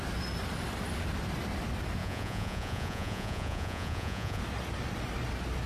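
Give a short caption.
Steady low rumble of road traffic, with no distinct events standing out.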